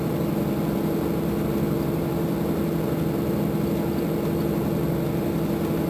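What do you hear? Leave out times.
Euro 5 diesel engine of a Mercedes-Benz Intouro coach idling steadily while the bus stands at a stop.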